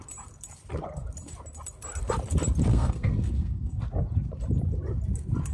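Several dogs, among them a husky, a Labrador and a Doberman, wrestling roughly, with yips, short barks and whimpers over a constant low scuffling.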